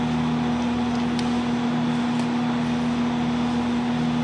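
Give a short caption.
Steady machine hum in the room, one held tone over a duller drone, with a few faint clicks of fingers working at a cardboard box.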